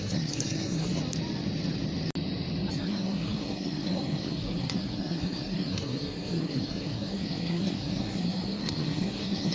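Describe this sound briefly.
Steady low drone inside a jet airliner's cabin on the ground, from the engines and air-conditioning, with indistinct passenger voices in the background.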